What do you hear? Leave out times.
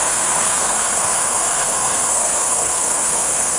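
Small 3 kW three-blade wind turbine spinning in the wind.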